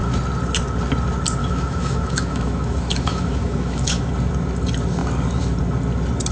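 A person chewing a crunchy snack close to the microphone, with scattered crisp crunches about once a second.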